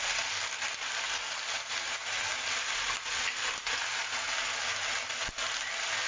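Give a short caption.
Mixed vegetables frying in hot oil in a metal kadai: a steady sizzling hiss, with a few sharp clicks of a metal spatula against the pan as they are stirred.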